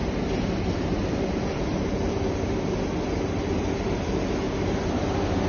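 PVC coil door-mat production-line machinery running: a steady mechanical drone with a continuous low hum.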